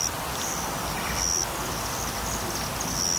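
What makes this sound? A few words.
insect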